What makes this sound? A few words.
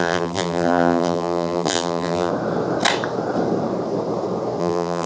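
plastic button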